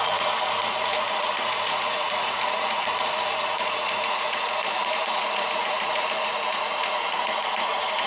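HO scale model railroad turntable rotating under its electric drive: a steady motor hum with rapid, fine ticking from the gearing.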